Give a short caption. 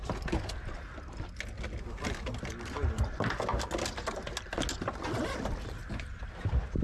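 Drifting fishing boat: a steady low rumble of wind and water against the hull, with irregular knocks and clicks from fishing tackle being handled.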